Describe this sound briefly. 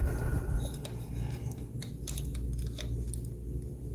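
Scattered light clicks and taps of small hard parts being handled as a brushless RC motor is lined up against its motor mount on the chassis plate.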